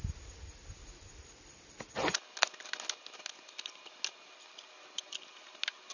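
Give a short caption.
Crickets chirring steadily with a few soft knocks.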